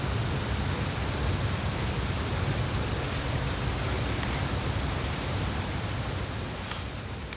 La Coursonnière, Saint-Ouen-des-Alleux, France - Crickets Chorus near the Couesnon.
Singing crickets near the Couesnon on a quiet summer night.